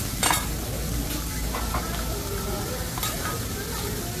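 Food sizzling on a hibachi steakhouse's flat-top griddle, with a few sharp clicks, the loudest about half a second in.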